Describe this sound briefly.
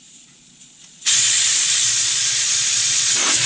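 Compressed air hissing from an air blow gun aimed into the gap between the tire bead and the steel rim. There is a short blast.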